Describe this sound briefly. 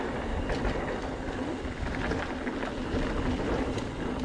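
Mountain bike rolling along a dirt trail: continuous tyre rumble and chatter with occasional sharp clicks and rattles from the bike, under a steady low hum.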